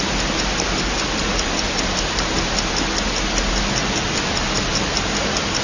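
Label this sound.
watch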